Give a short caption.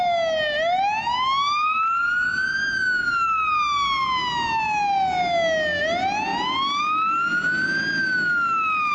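Fire engine siren on a slow wail.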